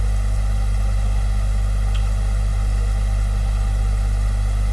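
Steady low electrical hum with a hiss over it, unchanging throughout.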